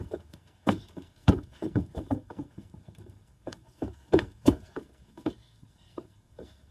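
A tennis ball being kicked and bouncing on hard ground: a string of irregular sharp knocks, a few of them much louder than the rest, over a low steady rumble.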